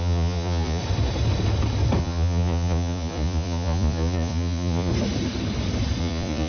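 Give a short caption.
Narrow-gauge steam train running along the track: a steady, loud rumble of wheels on rail with scattered clicks over the rail joints.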